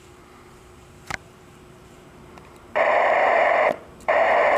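Static hiss from a GE Phoenix SX VHF mobile radio's speaker, in two bursts about three seconds in, the first about a second long and the second about half a second. A single click comes just over a second in.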